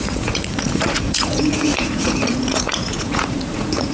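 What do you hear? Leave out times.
A person chewing and biting a homemade shawarma wrap close to the microphone: irregular wet mouth clicks and soft crunches.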